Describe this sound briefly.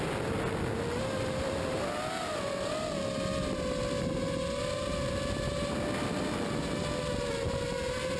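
Vortex 230 Mojo FPV racing quadcopter's brushless motors and propellers whining steadily in flight.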